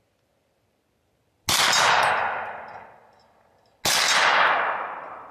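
Two 9mm shots from a Hi-Point 995 carbine fitted with a muzzle brake, a little over two seconds apart, each trailing off in a long echo.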